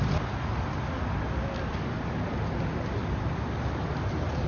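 Classic muscle car's engine idling, a low steady exhaust rumble.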